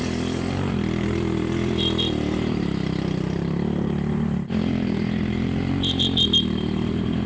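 Small motorcycle engine running steadily under the rider, with a brief break about four and a half seconds in. A few short high chirps sound over it.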